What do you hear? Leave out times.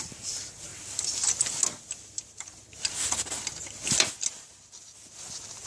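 Hand-tool work on a spark plug: scattered clicks, metal taps and scrapes of a homemade spark plug wrench, with rustling of hands and sleeve.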